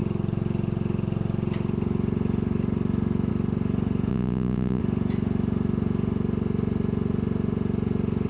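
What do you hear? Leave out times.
Honda 10.5 horsepower petrol engine running steadily, driving the hydraulic pump of a log splitter. Its note shifts a few times as the hydraulic rams take load, and there are a few faint sharp clicks.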